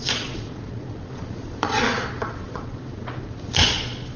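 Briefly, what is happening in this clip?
Chef's knife cutting peeled garlic cloves on a plastic cutting board: a few scattered knocks of the blade against the board.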